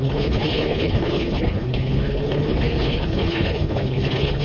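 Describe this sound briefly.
Rally car's engine accelerating hard through the gears on gravel, heard from inside the cabin: the revs climb, break off at each shift and climb again.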